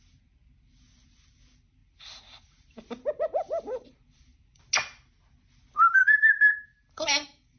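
African grey parrot vocalising: a quick run of wavering, warbling calls about three seconds in, a sharp click, then a whistle that rises and holds for about a second, and a short harsher call near the end.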